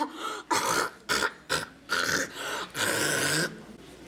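A woman retching and coughing hoarsely into a plastic bag: a run of about nine short, harsh, rasping bursts, the last and longest starting about three seconds in.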